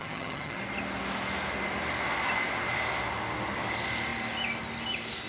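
Steady hum of road traffic, swelling for a few seconds and easing off, with a few short bird chirps near the end.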